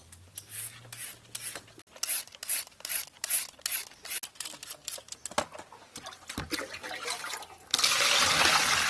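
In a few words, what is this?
vegetable peeler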